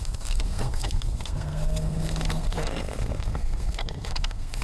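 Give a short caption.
Sheets of white paper being folded and creased by hand into paper airplanes: crisp crinkles and rustles throughout, over a low wind rumble on the microphone.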